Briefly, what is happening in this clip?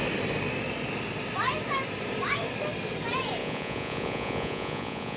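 Electric blender running at full speed, blending frozen strawberries, banana, milk and yogurt into a smoothie.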